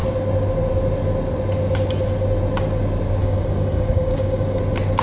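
Light clicks and rubs of cables and a spiral cable wrap being handled on an electric scooter's stem, with a sharper click about five seconds in, over a steady background hum.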